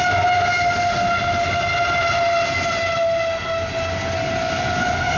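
Locomotive horn held in one long continuous blast, its pitch dropping slightly about three and a half seconds in, over the low rumble of the passing train.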